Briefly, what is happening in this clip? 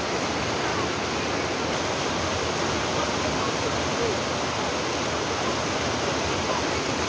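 Muddy floodwater rushing and churning as it pours through a breached river embankment, a steady loud rush of turbulent water.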